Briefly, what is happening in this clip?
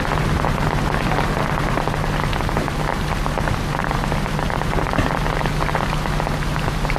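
Steady rain falling, a dense scatter of small drop ticks, with a low steady hum underneath.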